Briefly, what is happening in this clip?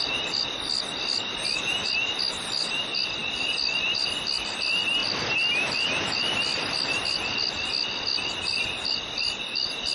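Summer-night chorus of crickets and other insects: an even, rhythmic pulsing chirp over a continuous high trill.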